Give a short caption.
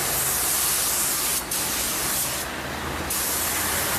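Compressed-air paint spray gun hissing steadily as it lays the first coat of clear coat onto a plastic bumper.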